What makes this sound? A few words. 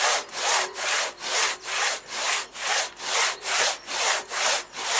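hand saw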